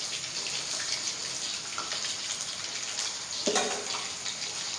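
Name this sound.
frying oil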